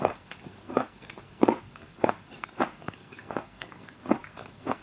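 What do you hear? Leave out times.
Close-miked chewing of a mouthful of chalk.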